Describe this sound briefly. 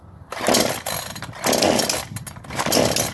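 Titan TTL759CHN two-stroke petrol chainsaw being pull-started.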